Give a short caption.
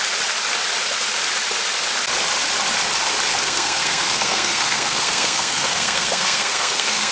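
Small waterfall, a thin curtain of water falling over a rock ledge and splashing into a shallow pool: a steady rush and patter of falling water.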